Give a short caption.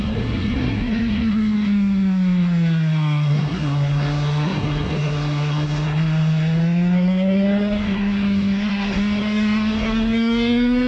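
Motorcycle engine heard from the bike while riding. Its pitch rises and falls with the throttle.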